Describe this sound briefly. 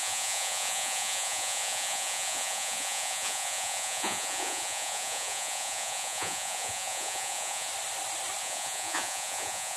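Chopped gourd and onion sizzling steadily in hot oil in an aluminium kadai, with a few light taps of the ladle against the pan.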